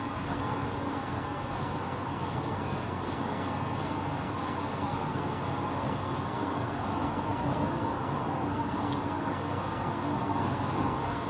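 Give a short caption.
Car driving at highway speed heard from inside the cabin: a steady drone of engine and tyre noise.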